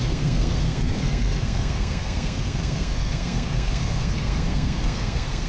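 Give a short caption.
Heavy rain mixed with hail pouring down onto concrete rooftops and walls: a loud, steady, dense hiss over a low rumble.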